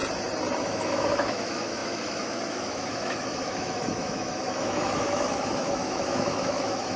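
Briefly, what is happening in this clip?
JCB 3DX backhoe loader's diesel engine running steadily as it works its backhoe arm, with a tractor's engine running alongside. A few short knocks come through.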